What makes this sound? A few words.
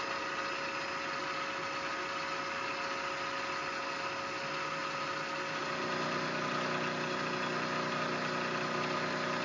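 milling machine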